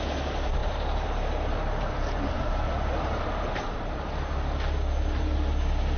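Heavy rotator tow truck's diesel engine running steadily as a low, even rumble, with a few faint ticks over it.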